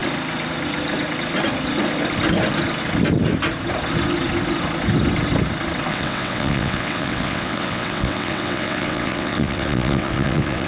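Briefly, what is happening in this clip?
Kubota compact tractor's diesel engine running at a steady idle, with a few sharp clicks.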